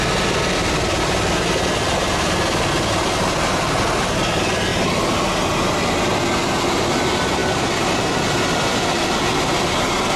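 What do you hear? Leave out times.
Helicopter engine and rotor noise heard from inside the cabin in flight, a loud steady drone.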